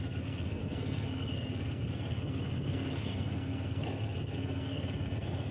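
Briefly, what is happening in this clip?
A motor vehicle travelling at a steady speed, with its engine hum and rolling and wind noise running continuously without change.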